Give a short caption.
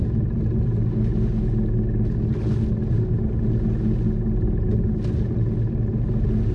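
A fishing boat's engine running at a steady pitch, a constant low hum, with faint brief swishes over it.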